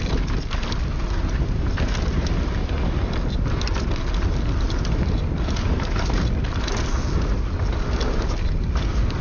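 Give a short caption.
Norco Range VLT electric mountain bike descending fast over dirt and rock: wind rumbling on the action-camera microphone, tyres crunching over the trail, and frequent knocks and rattles from the bike as it hits rocks and bumps.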